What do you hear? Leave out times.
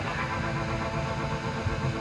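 Scale RC crawler's electric motor and gear drivetrain whining steadily as the truck drives through shallow creek water.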